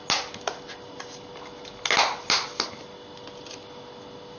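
Plastic scented wax-melt cup being handled and opened: a sharp click about a third of a second in, then a cluster of louder clicks and crackles about two seconds in, with a few small ticks between, over a faint steady hum.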